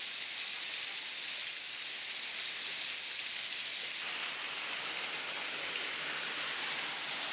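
Waterfall: water pouring off a rock ledge and splashing onto stones below, a steady rushing hiss. About three and a half seconds in it grows fuller, with more low rush.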